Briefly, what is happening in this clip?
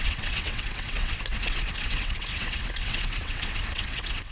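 Hoofbeats of young Standardbred harness horses jogging on a road in front of jog carts, over a steady low rush of wind on the microphone.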